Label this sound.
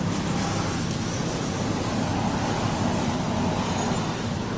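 road traffic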